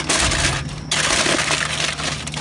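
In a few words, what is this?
aluminum foil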